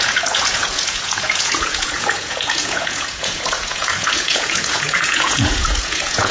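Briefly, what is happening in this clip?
Water dripping and trickling from a sandstone rock overhang onto wet ground: a faint scatter of many small, irregular drips.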